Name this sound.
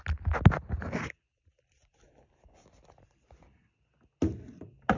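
handling noise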